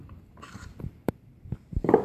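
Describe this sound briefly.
Smart band packaging being opened by hand: a cardboard box slid and handled.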